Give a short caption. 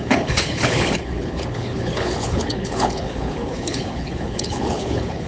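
Chopsticks clinking against ceramic bowls and kalguksu noodles being slurped, a few sharp clinks and short slurps over a steady low background hum.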